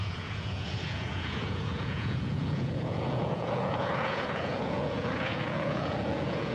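Jet aircraft engine running: a steady rushing noise, joined about halfway through by a whining tone that holds to the end.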